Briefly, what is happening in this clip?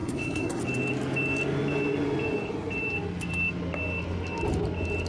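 Vehicle engines running, with metallic clinking of hose fittings as air lines are connected to a trailer's tire-inflation hubcap.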